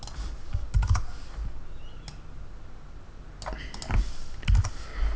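Computer keyboard and mouse clicks while a value is entered in software: a few scattered clicks, in small bunches about a second in and again around four seconds.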